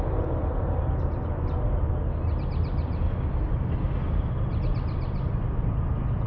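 Low steady rumble of an approaching freight train's diesel locomotives, still far off, with birds chirping in short quick trills about every two seconds.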